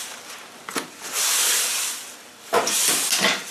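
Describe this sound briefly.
Cloth rag wiping oil off a steel workbench top in repeated rubbing strokes.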